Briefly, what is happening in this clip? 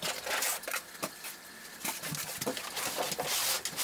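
A large cardboard box being unpacked by hand, with foam packing pieces and cardboard scraping, rustling and knocking in irregular clicks and bumps.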